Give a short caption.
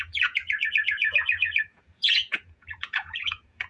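Budgerigar chattering.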